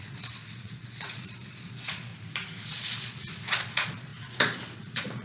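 Sterile surgical gloves being pulled on and stretched over the hands and wrists: a run of short, irregular rubbery snaps and rustles, several a second, with the sharpest one near the end.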